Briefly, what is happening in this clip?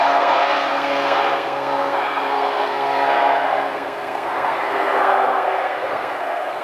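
Twin-engine turboprop aircraft rolling on the runway, a steady propeller and engine drone whose tones slide slowly down in pitch as it moves away. The loudness swells and eases a few times.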